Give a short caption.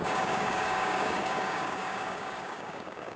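Side-by-side UTV engines running. Later a UTV's engine pulls along a dirt trail, its pitch rising and falling with the throttle.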